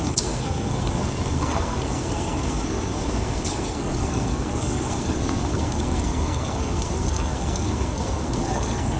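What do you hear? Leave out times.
Shallow water trickling steadily over a rock outcrop.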